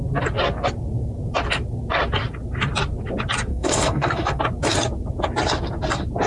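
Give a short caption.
Cardboard jigsaw puzzle pieces being handled: a quick run of small taps, clicks and rustles as pieces are picked up, moved and set down on the table.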